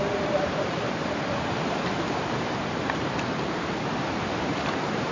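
Fast-flowing river rapids rushing over rocks: a steady, even wash of water noise.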